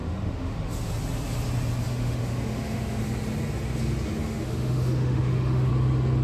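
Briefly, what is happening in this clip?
Scania R tractor unit's diesel engine idling, heard from inside the cab as a steady low hum.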